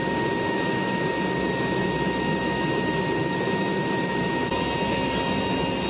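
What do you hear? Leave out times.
Steady cabin noise of an HC-130's four turboprop engines in flight, heard inside the cargo hold: a loud even rumble with several high steady tones over it.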